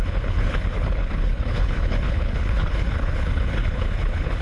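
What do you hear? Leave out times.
Steady, loud wind rush on the camera microphone of a motorcycle travelling at highway speed, with engine and road noise blended underneath on a wet highway.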